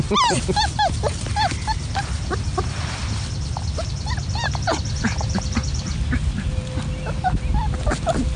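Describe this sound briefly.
Four-week-old Labrador puppies whimpering and yipping.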